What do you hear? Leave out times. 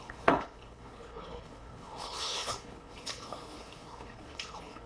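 Close-up eating sounds: chewing and mouth smacking, with frequent short clicks of chopsticks against ceramic bowls and plates.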